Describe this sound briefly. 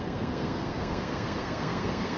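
Ocean surf breaking and washing up a sandy beach, with some wind buffeting the microphone.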